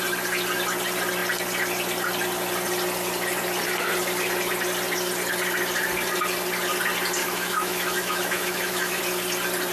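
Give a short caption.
Aquarium water trickling and dripping steadily over a steady low hum of the tank equipment.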